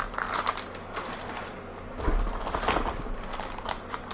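Plastic packaging crinkling and rustling in irregular bursts as a Heroclix booster pack and the clear bag holding a figure are handled in the hands.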